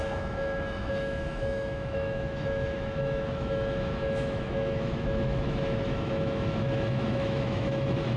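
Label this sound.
level crossing bell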